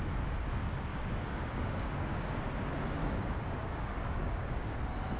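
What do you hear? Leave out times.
City street traffic heard while driving: a steady rumble of engines and tyres.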